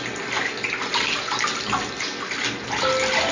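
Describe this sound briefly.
Tap water running into a basin at a kitchen sink while hands rinse and swish leafy vegetables, with irregular splashing.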